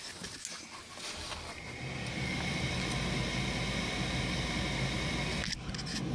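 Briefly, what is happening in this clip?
Goodman gas furnace starting up after a few clicks and knocks.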